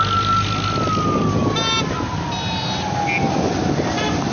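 A vehicle siren at the top of its pitch, holding for about a second and then slowly falling as it winds down, over the steady hum of passing traffic. Short horn beeps sound about two and three seconds in.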